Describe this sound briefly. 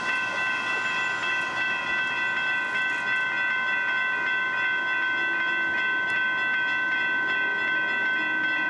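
Railroad crossing warning bell ringing continuously, a fast, even clanging ring that holds the same pitch throughout.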